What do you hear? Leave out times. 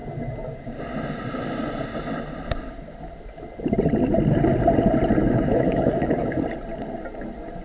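Scuba diver breathing through a regulator underwater.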